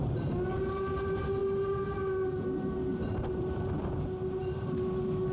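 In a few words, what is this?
steam whistle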